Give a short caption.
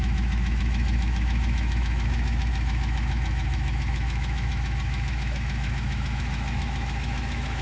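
A 1957 Rambler Rebel's V8 engine idling steadily.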